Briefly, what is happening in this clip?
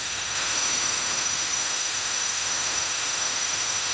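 High-speed dental handpiece whining at a steady high pitch.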